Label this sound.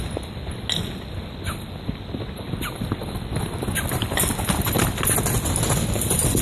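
horse hooves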